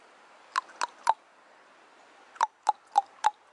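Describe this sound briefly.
A woodpecker pecking at a tree trunk.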